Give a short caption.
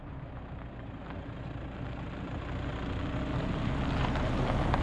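Wind buffeting an action camera's microphone during a mountain-bike ride.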